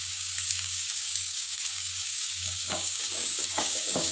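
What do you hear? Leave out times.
Sliced onions, tomatoes and dried red chillies sizzling steadily as they fry in sesame oil in a nonstick pan.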